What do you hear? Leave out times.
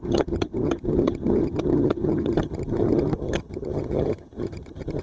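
Steady rush of wind and water on a life-jacket-mounted camera while a kneeboarder is towed at speed behind a speedboat, with scattered knocks and rubbing against the microphone.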